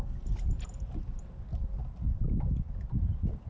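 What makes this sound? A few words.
wind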